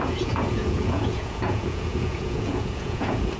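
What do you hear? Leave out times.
Scattered light clicks and knocks of kitchen utensils and cookware being handled.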